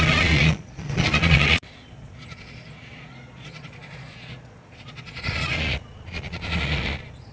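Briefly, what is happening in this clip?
A flock of large wading birds in an aviary calling.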